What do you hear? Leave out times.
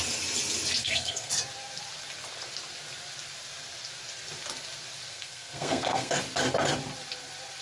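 Kitchen sounds.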